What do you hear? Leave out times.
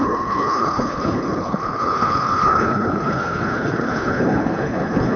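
Electric bike's motor whining.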